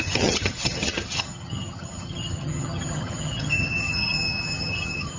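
Rustling handling noise for about the first second and a half as a hand moves over the circuit board on the workbench, then a steady low hum with a thin high-pitched whine for about a second and a half near the end.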